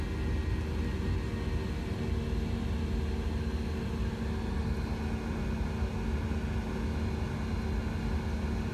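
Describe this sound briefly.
Airliner cabin noise during the climb after takeoff: a steady low rumble of jet engines and airflow heard from inside the cabin, with a few faint steady hum tones above it.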